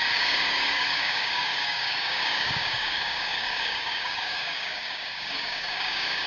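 Go-kart driving at speed on an indoor track, heard from on board as a steady, hissy running noise, with a brief low knock about two and a half seconds in.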